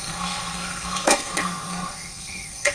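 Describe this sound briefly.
A few sharp clicks and knocks from a fishing rod and reel being handled and propped in a metal chair.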